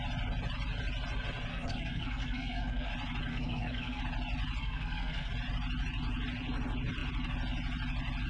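Boat engine running steadily and loudly as the fishing boat travels, with a constant low drone under a broad hiss.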